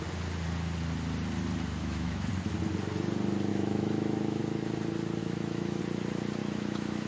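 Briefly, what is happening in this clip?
Heavy rain pouring steadily, with the low diesel drone of big tanker trucks running along the road.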